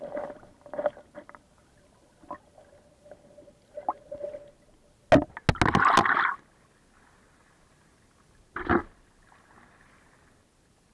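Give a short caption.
Water sloshing and bubbling heard through an underwater camera's housing, in irregular muffled bursts with clicks, with quiet stretches between them.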